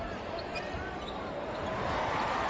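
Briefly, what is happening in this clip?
Game sound from an NBA court: a basketball dribbled on hardwood as a player pushes it up the floor.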